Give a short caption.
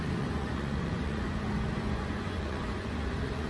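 Steady machine drone of bakery machinery.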